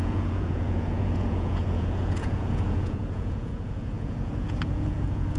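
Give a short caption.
Steady low rumble of wind buffeting the microphone on the open bridge wing of a container ship, with a faint steady hum of the ship's machinery underneath.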